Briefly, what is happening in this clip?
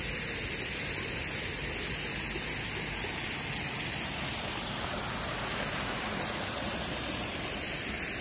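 Steady outdoor background hiss with a fluctuating low rumble and no distinct event.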